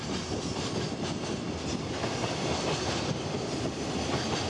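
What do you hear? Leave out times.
Freight train of loaded Koki container flatcars rolling past close by.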